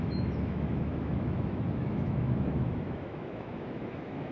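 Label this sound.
wind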